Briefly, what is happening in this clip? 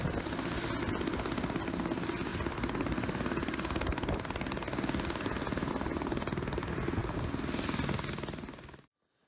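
Airbus AS350 B2 AStar helicopter with its Turbomeca Arriel turboshaft engine running up from idle to full rotor RPM, ready to fly: a steady high turbine whine over dense engine and rotor noise.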